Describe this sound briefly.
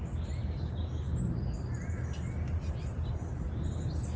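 Several songbirds chirping and singing, with short calls and trills scattered throughout, over a steady low background rumble.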